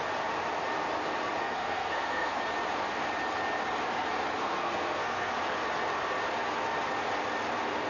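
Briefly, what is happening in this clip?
Kishin Line diesel railcar standing at the platform with its engine idling: a steady running noise with a few faint steady tones and no change in pace.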